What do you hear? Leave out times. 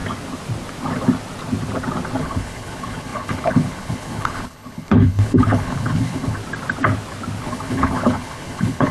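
Double-bladed paddle strokes from a sit-on-top fishing kayak: the blades dipping and splashing in calm water at an uneven pace, with a few louder low thumps against the hull.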